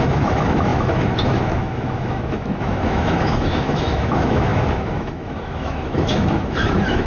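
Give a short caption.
Cabin noise of a moving double-decker bus heard from the upper deck: a steady low engine and road rumble with scattered clicks, rattles and knocks.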